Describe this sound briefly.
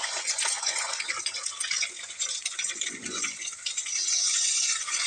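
A raw egg frying in hot mustard oil in a kadai among frying carrots and onions.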